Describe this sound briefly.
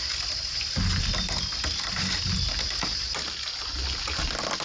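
Thin bamboo strips clicking, ticking and rustling as they are threaded and pressed into a conical bamboo fish trap woven by hand, with a few dull handling knocks.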